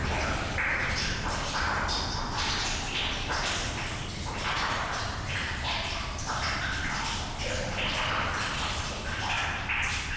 Esch-sur-Alzette, Luxembourg - Deep mine
Sounds of friends walking and after, general overview of the tunnel sounds. We are in the green layer, the most deep place of the mine. Probably nobody went in this place since 80 years, as it's far and difficult to access.